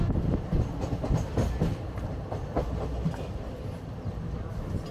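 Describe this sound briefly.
Passenger train running at speed, heard from the coach doorway: steady rumble of wheels on rails and rushing air, with rail-joint clicks.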